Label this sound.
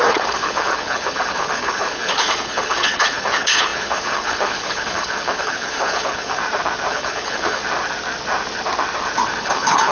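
bread knife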